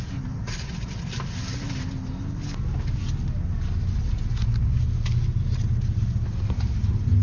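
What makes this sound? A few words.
heat gun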